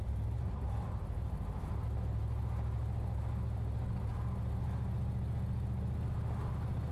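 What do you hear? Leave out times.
1955 Ford station wagon under way, heard from inside the cabin.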